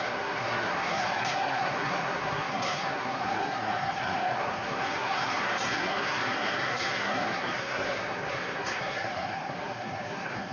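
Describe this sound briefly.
Electric passenger train at a station, hauled by a ChS2 locomotive.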